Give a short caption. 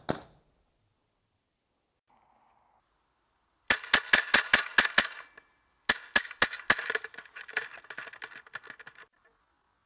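Airsoft M4 with a PolarStar Jack HPA engine firing: a fast burst of about ten shots.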